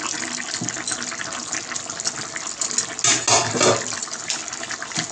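Pumpkin and potato curry bubbling and simmering in an uncovered aluminium kadai, a steady fine crackle of bubbles. A few sharp knocks come about three seconds in.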